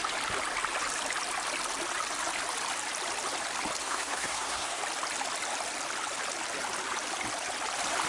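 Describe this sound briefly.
A stream running steadily, an even wash of flowing water.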